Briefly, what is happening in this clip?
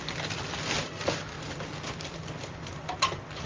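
Scattered knocks and clinks of dishes and kitchen utensils being handled.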